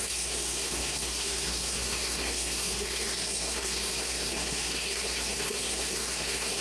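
Beef chuck roast searing in hot oil in a skillet: a steady sizzle with a few faint crackles.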